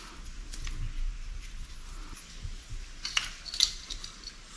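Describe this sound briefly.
Tools and small metal parts clinking and clattering as they are handled.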